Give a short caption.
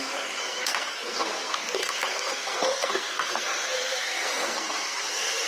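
Cardboard packaging being handled, with scattered clicks, scrapes and knocks as side cutters work at the zip ties holding an RC buggy in its tray.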